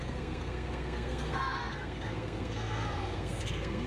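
Car engine idling, a steady low hum heard from inside the cabin, with faint voices over it.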